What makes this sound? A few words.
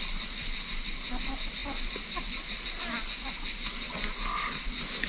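rooster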